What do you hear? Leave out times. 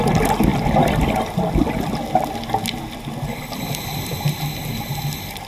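A scuba diver breathing through a regulator underwater.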